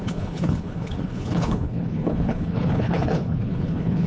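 Blister-packed engine parts and boxes being shuffled around in a cardboard box: irregular clicks, taps and rustles of plastic and cardboard, over a steady low hum.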